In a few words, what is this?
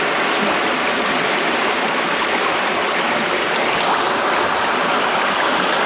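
river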